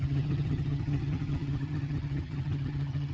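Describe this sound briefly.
Ducati 1299 Panigale S's 1285 cc V-twin with an Akrapovic exhaust starting.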